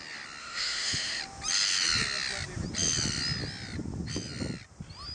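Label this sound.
gull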